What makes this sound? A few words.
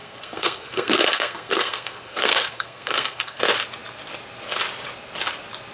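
chewing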